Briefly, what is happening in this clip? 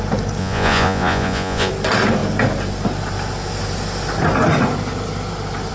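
Tracked excavator's diesel engine running steadily, with several short bursts of clatter and scrape as the steel bucket digs into and drops soil and stones.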